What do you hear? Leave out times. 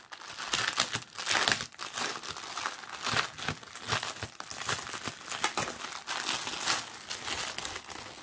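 Crinkling of small plastic zip bags full of diamond painting drills being handled and shuffled.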